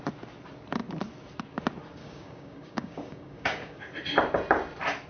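Scattered light clicks and knocks, then a cluster of louder clattering knocks about four to five seconds in, like hard objects being handled.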